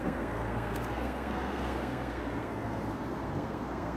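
Steady low rumble of passing vehicles, with an even outdoor hiss over it.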